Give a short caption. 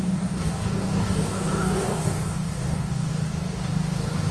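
Steady low hum of motor-vehicle engines.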